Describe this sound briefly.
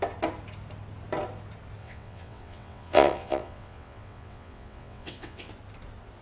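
Scattered light knocks and clicks of a container being handled while feeder crickets are dusted with calcium powder.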